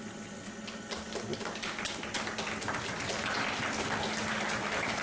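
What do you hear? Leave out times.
Steady hum of a Van de Graaff generator's drive motor.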